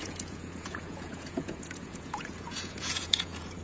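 Shallow seawater sloshing and lapping quietly, with scattered faint clicks and a small splash about three seconds in, over a low steady hum.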